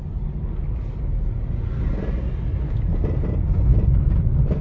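Honda HR-V driving, its engine and tyre rumble heard from inside the cabin, growing somewhat louder about two seconds in.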